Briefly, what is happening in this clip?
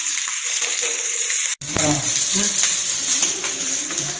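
Rava-coated small fish shallow-frying in oil on a flat pan, with a steady sizzle. Over it a metal spatula scrapes and knocks against the pan as the pieces are turned and lifted off.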